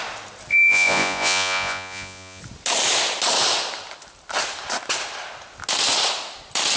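A shot timer's start beep, a short steady high tone, about half a second in, followed by a string of handgun shots, singles and quick pairs, fired irregularly as the shooter moves through a practical shooting stage.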